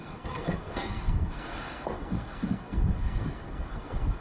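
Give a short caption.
Wind buffeting the microphone in uneven gusts, over the wash of choppy sea against the boat.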